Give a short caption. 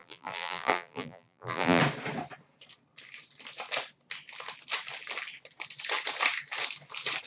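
Hockey card packs being torn open and their foil wrappers crinkled by hand.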